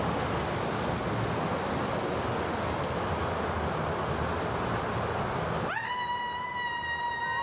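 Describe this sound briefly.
Water rushing and spraying through an enclosed water slide tube, a steady loud hiss of water around the rider.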